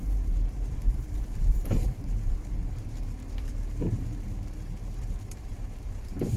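Car heard from inside the cabin while driving slowly in the rain: a steady low engine and road rumble with the windscreen blower running. Three short squeaks come about two seconds apart.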